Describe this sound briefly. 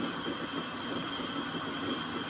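Electric drill running steadily as it bores into the plastic casing of a car central door lock actuator, to open the casing.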